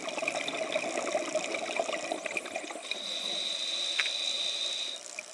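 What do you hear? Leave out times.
Scuba diver breathing through a regulator underwater.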